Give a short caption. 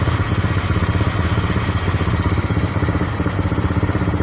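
ATV engine running at low, steady revs as the quad rolls slowly along a dirt trail.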